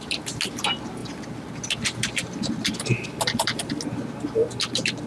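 Slow, uneven typing on a computer keyboard: single keystrokes with short pauses between them.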